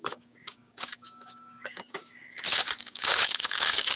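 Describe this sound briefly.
Foil hockey card pack being torn open and its wrapper crinkled.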